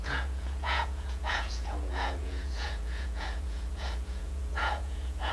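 A person panting and gasping in short, quick breaths, nearly two a second, over a steady low hum.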